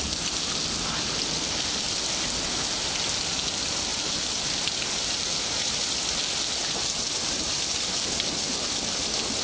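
Thunderstorm rain falling steadily: a dense, even hiss with scattered drop ticks and a low rumble beneath.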